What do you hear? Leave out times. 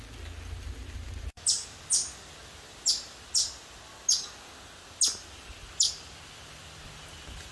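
About eight short, sharp, high-pitched chip calls from a small animal, each dropping quickly in pitch, repeated at uneven intervals.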